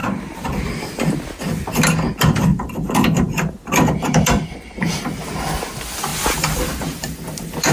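Light, irregular metallic clicks and scrapes as a brass power-flush adaptor with a plastic camlock connector is handled and screwed by hand onto a central heating pump valve. A denser run of clicks comes near the end.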